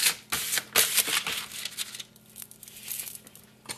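A sheet of paper liner crinkling as a hand smooths and presses it flat on a metal pizza tray: several quick rustles in the first second and a half, then fainter ones.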